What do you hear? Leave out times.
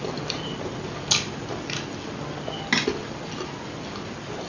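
Sparse sharp clicks and smacks of eating by hand, from fingers on a ceramic plate and from the mouth, about six in all.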